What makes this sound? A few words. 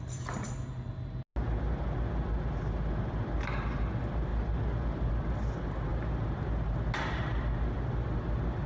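barbell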